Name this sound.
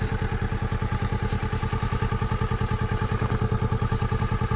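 motorcycle engine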